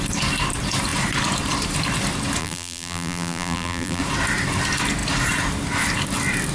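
White domestic ducks feeding from a metal bowl: scattered clicks of their bills against the bowl. From about halfway through comes a quick run of short duck calls, two or three a second, ending in a louder call near the end.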